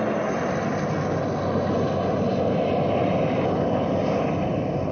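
Race jet boat running at high speed with a loud, steady engine roar and the rush of its water jet and spray. The high hiss eases off after the first couple of seconds as the boat moves away.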